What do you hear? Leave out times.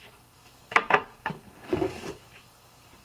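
Wooden skateboard decks being pulled out of a box and handled: short knocks and scrapes of deck against deck and box.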